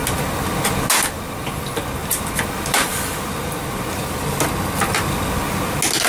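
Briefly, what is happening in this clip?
Scattered sharp clicks and taps of plastic and a small screwdriver as the circuit board of a 2006 Ford F-150 instrument cluster is handled and fitted into its plastic housing.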